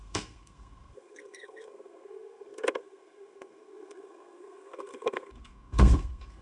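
Fast-forwarded pencil marking a line on the edge of a wooden door: light scratching and a few small clicks. A loud thump comes about six seconds in.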